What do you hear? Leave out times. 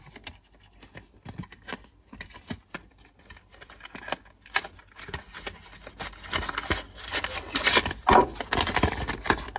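Close handling of a thin paper-like sheet and its packaging: rustling and crinkling broken by scattered taps and clicks.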